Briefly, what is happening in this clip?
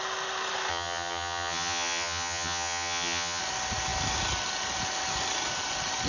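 Biax electric power scraper running steadily, its reciprocating blade cutting a crosshatch scrape pattern into the metal slide ways of a lathe compound.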